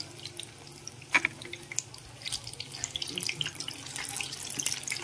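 Wet batter dripping and spattering from a spoon onto a spiral-cut potato, heard as faint small crackles and drips, with a sharp click of the spoon about one and a half seconds in.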